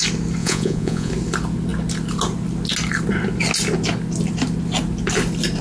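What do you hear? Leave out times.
A person chewing food close to the microphone, with irregular wet mouth smacks and clicks.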